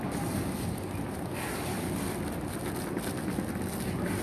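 Steady street noise: low traffic rumble mixed with wind on the microphone.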